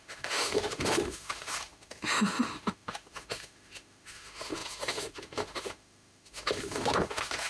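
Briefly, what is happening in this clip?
Paper pages of a spiral-bound desk calendar being flipped over and handled: a handful of short rustling bursts.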